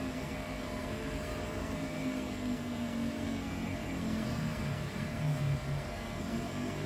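Steady whir of computer cooling fans on an open graphics-card test bench, with a low hum that wavers in pitch through the middle.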